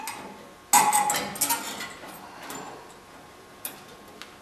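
Thin sheet-metal patch panel clanking once against the truck body with a short metallic ring about a second in, then a few light ticks and taps as it is fitted by hand.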